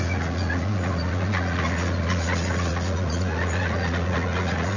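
Heavy diesel engine of earthmoving machinery running steadily at a constant low pitch, with faint scattered clicks and rattles over it.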